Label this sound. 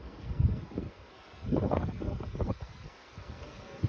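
wind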